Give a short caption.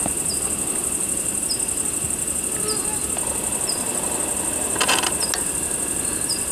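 Crickets trilling in a steady high-pitched drone.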